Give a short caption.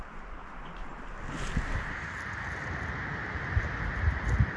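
Wind buffeting the microphone outdoors: low rumbling gusts and a steady rushing hiss.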